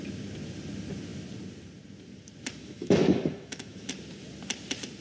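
A few sharp knocks and clicks over a steady background hiss, the loudest a single thump about three seconds in.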